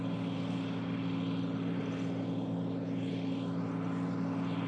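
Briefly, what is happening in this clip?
John Deere 9580i WTS combine harvester running steadily while harvesting wheat: a constant engine and threshing hum with several steady low tones and a faint high whine.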